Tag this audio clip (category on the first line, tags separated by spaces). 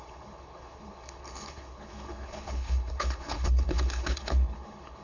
Sound effects > Objects / House appliances
Blue-brand Blue-Snowball box cardboard close fast flap foley lift open slow